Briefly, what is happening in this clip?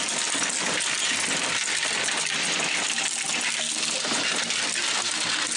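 Twin-shaft shredder's steel cutters crushing a plastic portable boombox. It makes a dense, continuous crackle and clatter of breaking plastic casing and circuit board.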